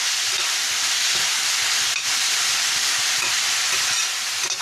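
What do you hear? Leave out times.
Minced pork sizzling in oil in a stainless steel frying pan, with a metal spatula scraping the pan and clinking against it now and then as the meat is stirred.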